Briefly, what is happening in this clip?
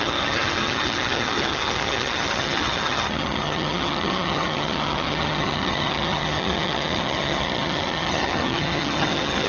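iRobot Roomba 800-series robot vacuum running: a steady motor whine with several high tones over a hiss.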